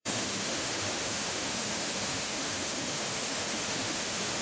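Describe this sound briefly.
Mikaeri Falls, a tall waterfall, pouring into its plunge pool.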